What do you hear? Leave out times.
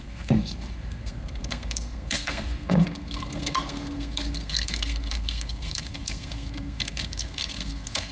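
Irregular small clicks, taps and rattles of hands handling a wiring loom and plastic connectors in a car's engine bay.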